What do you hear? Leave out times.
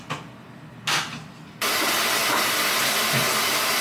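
A door shuts with a couple of knocks.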